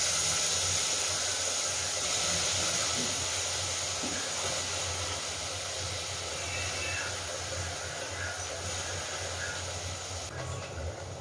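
Steady hiss from a pot of coconut-milk rice boiling on a gas stove under a steel plate used as a lid, easing off slightly and stopping suddenly about a second before the end.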